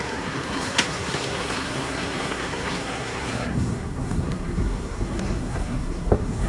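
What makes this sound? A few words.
car interior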